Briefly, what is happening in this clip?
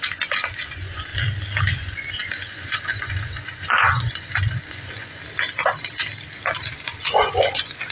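Metal spatula stirring and scraping fried rice in a frying pan, with scattered clicks of metal on the pan.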